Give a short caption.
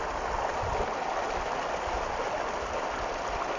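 Small mountain stream splashing over boulders.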